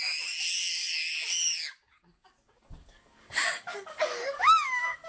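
A toddler's long, high-pitched shriek with an open mouth, his reaction to spicy gravy. It cuts off about two seconds in, and after a short pause more high squealing starts, with sharp rising-and-falling swoops near the end.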